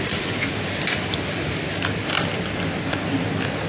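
Thin metal pry tool working under a cracked glass phone back cover: scattered small, sharp clicks and cracks, about five over a few seconds, as the glass and its adhesive give.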